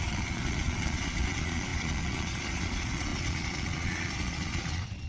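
An engine idling steadily, with a steady hiss over it.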